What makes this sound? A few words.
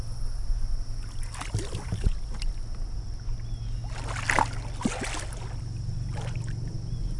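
water splash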